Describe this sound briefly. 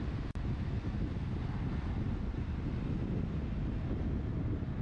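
Wind buffeting the microphone.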